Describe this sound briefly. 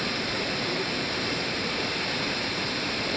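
Waterfall pouring down a smooth rock face into a pool: a steady, unbroken rush of falling water.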